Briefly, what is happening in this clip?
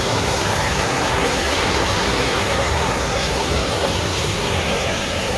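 Creek water rushing steadily over rocks and small cascades.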